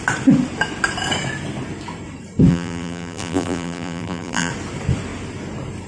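Metal spoon clinking and scraping against a bowl of noodle soup while eating: a few scattered clinks, with a heavier knock near the middle.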